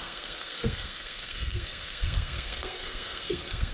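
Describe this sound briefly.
Sausages sizzling on a small portable gas grill, a steady hissing fry, with a couple of light clicks as they are turned on the grate.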